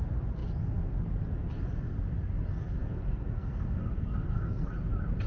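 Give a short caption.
Steady low rumble of outdoor background noise, with faint bird calls and a few small clicks over it.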